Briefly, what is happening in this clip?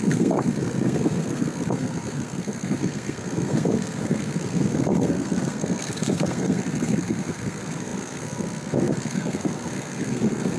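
Wind buffeting the microphone of a phone mounted on a moving bicycle, swelling and fading irregularly, with scattered clicks and rattles from the bike as it rolls over the paving.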